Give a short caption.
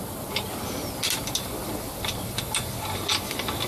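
Scattered light metallic clicks and taps from main bearing caps being seated on the crankshaft of a 308 V8 block and their cap bolts being started by hand, not yet torqued.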